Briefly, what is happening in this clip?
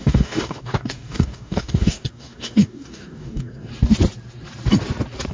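Irregular knocks, taps and scuffs of a moulded foam trunk under-tray being set down and pressed into place on the car's cargo floor.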